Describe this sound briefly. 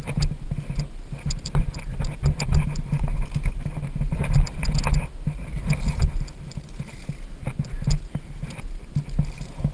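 Via ferrata lanyard carabiners clinking and scraping on the steel safety cable, with irregular metallic clicks and knocks from hands and gear as the climber moves up the rock.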